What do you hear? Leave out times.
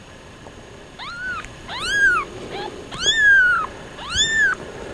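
Newborn kittens mewing.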